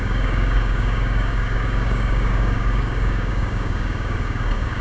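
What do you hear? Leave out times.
2020 Honda Rubicon ATV's single-cylinder engine running steadily while riding, with a continuous low rumble.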